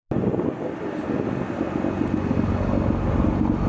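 Nissan GT-R R35's twin-turbo V6 idling steadily. The sound starts a moment in, after a brief silence.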